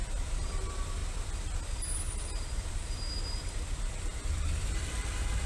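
Dense, slow-moving city traffic heard from a motorcycle filtering between queued cars and buses: a steady, deep engine rumble, with a few faint high whines now and then.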